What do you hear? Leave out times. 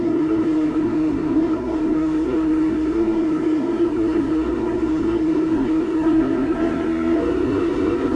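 Straight-piped 1999 Honda VFR800 V4 engine running hard at high revs under way, its note climbing slowly.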